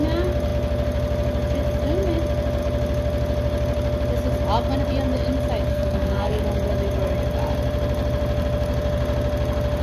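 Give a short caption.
Electric domestic sewing machine running continuously at steady speed, needle stitching through fabric, with a steady motor whine.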